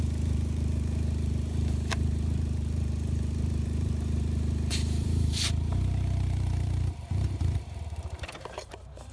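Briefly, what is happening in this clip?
GM Ecotec car engine idling steadily with the hood open, its level and pitch not changing.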